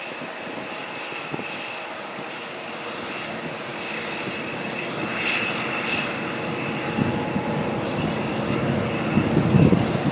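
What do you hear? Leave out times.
620 hp John Deere 9620R four-wheel-drive tractor pulling an air drill, its engine running under steady load and growing steadily louder as it approaches, with a steady high whine over the engine drone.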